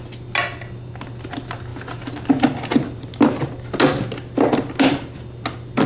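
Light plastic clicks and knocks, about ten irregular ones, as the plastic engine housing of a Husqvarna 150BT backpack leaf blower is pressed back into place over the engine.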